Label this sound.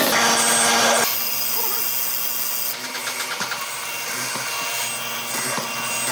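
mortiser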